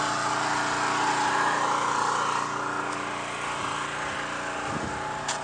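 An engine running steadily at constant speed, with a couple of light knocks near the end.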